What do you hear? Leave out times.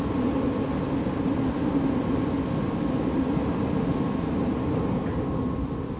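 Fukuoka City Subway 2000 series train car running, heard from above its Hitachi GTO-VVVF inverter: steady wheel and running noise with a high steady whine and motor tones.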